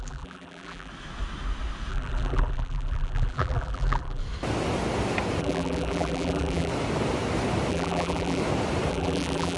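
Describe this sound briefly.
Whitewater river rapids rushing loudly and steadily.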